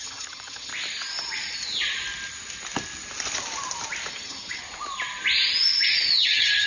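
Jungle insects calling: a rasping buzz that swells and fades three times, loudest about two-thirds of the way in, over a steady high-pitched whine. A single sharp click about two and a half seconds in.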